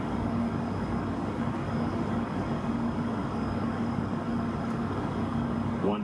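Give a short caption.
ATR turboprop's engines and propellers droning steadily in the cockpit through the flare and landing.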